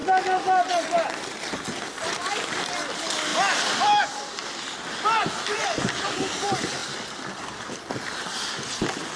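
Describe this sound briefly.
Ice hockey skates scraping and carving across an outdoor rink, with sharp clacks of sticks and puck against the ice and boards. Players' shouts rise over it several times.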